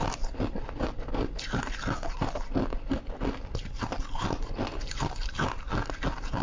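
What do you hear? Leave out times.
Close-miked crunching and chewing of powdery frost ice: a dense, unbroken run of crisp crunches.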